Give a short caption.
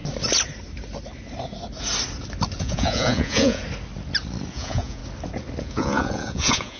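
A dog sniffing and snuffling close to the microphone as it noses through grass, with scattered knocks and rustles.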